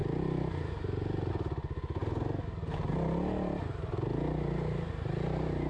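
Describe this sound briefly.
FPV quadcopter's electric motors buzzing steadily, their pitch rising and falling as the throttle changes, over a rush of wind noise.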